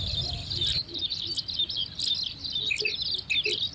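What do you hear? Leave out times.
Birds chirping without a break, a dense run of quick high notes.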